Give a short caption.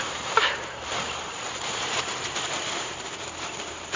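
Masses of plastic ping pong balls rattling and rustling as two Italian greyhound puppies wade and tussle through them, a steady clattering hiss with small rises and a few sharper clicks.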